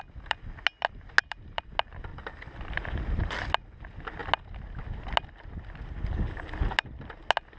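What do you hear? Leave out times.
Mountain bike rattling over a rough dirt trail, ridden from the rider's viewpoint: a dense, irregular run of clicks and knocks from the bike, over a low rumble that swells and fades.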